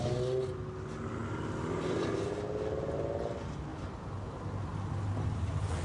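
Cars leaving a car meet: a van's engine pulls away and fades, then the low engine hum of the next lowered car builds as it approaches, louder near the end.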